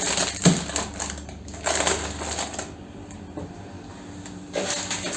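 Crinkling and rustling of plastic and paper food packets as they are handled and pushed onto a cabinet shelf, in several bursts, with a quieter pause in the middle and another rustle near the end.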